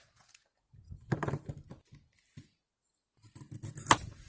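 Kitchen knife cutting a carrot on a bamboo cutting board: a few short knocks of the blade on the board, the loudest about four seconds in, over a low rumble in the second half.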